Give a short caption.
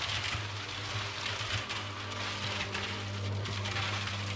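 Electric cement mixer running with its drum tipped, wet concrete sliding out of it and pouring into a hole with a steady gritty rush, over the mixer motor's constant hum.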